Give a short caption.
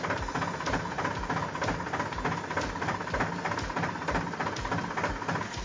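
Tractor engine idling with a steady, even knocking beat.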